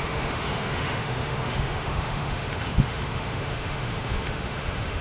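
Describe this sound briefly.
Outdoor background noise: an uneven low rumble with a faint hiss, and a steady high-pitched tone over it.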